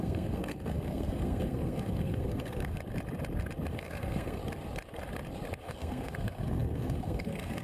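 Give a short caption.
Mountain bike riding fast down a rough dirt trail.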